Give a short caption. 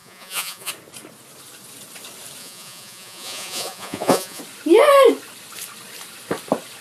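Intermittent crinkling and clicking of a plastic freeze-pop sleeve being handled.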